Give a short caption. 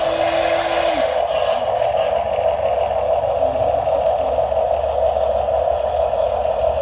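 Electric gear motors of a Huina radio-controlled excavator whining steadily as the boom and arm swing and lift.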